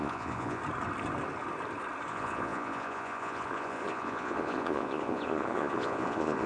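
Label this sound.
motor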